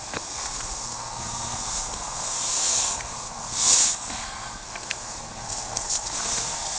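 Hay and mesh netting rustling as a net is worked over a round bale, with two louder hissing rustles about two and a half and three and a half seconds in, over a steady low rumble.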